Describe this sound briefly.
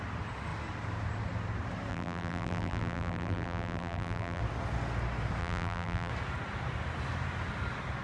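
Street traffic noise.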